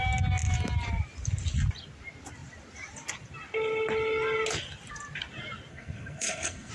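Livestock bleating: a short call that falls slightly in pitch at the start, then one long, steady call about four seconds in.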